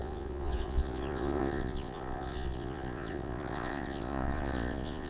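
Outdoor garden ambience: small birds twittering faintly over a steady low hum, with one sharp knock near the end.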